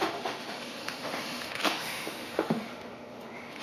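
Gift-wrapping paper rustling and crinkling as a wrapped present is handled, with a few sharp crackles scattered through.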